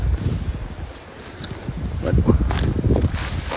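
Footsteps crunching through dry grass and brush, with wind buffeting the microphone as a low, uneven rumble. The brush rustles pick up about two seconds in.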